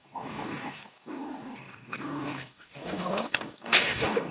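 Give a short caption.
Small dogs growling in play while tugging on a toy between them, a rough, rolling growl broken by short pauses.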